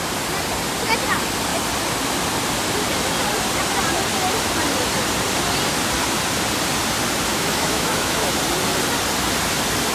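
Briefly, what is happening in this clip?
Steady rushing of a wide, low curtain waterfall, the river pouring over a long rock ledge in one even wash of water noise.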